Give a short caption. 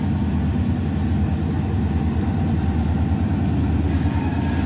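Freight train of loaded tank cars rolling slowly past, with scattered clicks from the wheels on the rail joints.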